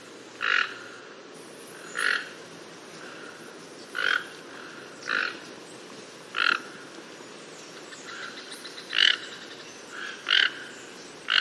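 Toucan calling: a short call repeated about nine times, roughly every one to two seconds.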